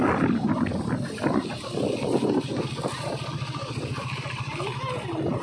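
A small motorcycle engine running steadily under way, a low pulsing drone.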